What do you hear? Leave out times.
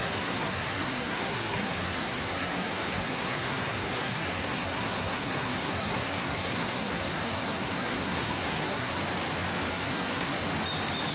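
Steady rush of water pouring from water-slide outlets into a splash pool.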